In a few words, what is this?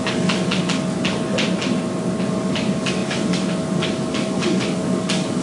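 chalk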